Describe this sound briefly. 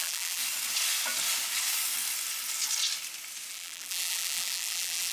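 A few clinks and knocks of sauce bottles being handled on a countertop.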